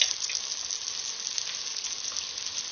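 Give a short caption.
Asparagus spears and melted cheese sizzling on a hot grill pan.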